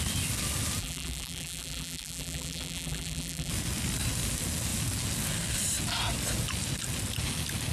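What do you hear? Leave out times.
Small wood fire crackling under a stone slab where fish and egg are cooking.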